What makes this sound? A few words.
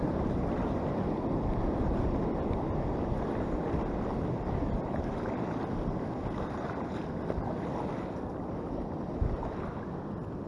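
wind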